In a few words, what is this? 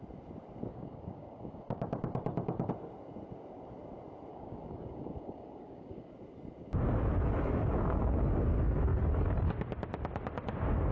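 helicopter gun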